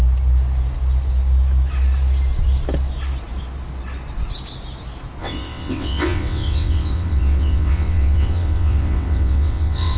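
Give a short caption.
Outdoor lakeside ambience.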